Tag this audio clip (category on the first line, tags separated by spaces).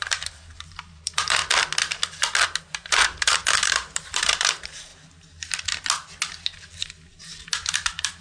Sound effects > Objects / House appliances
squeaking plastic toy Rubiks creaking scratch